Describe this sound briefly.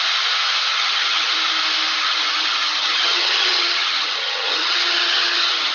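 Corded electric drill running steadily while drilling holes through a plastic fender flare.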